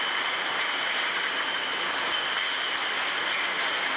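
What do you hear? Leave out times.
Glass bottle washing line and its bottle conveyors running: a loud, steady mechanical din with a constant high whine.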